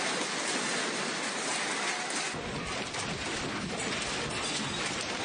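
Loud, steady rushing roar of tsunami floodwater, with a deeper rumble joining about two seconds in.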